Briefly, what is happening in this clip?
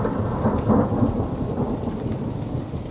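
Thunderstorm.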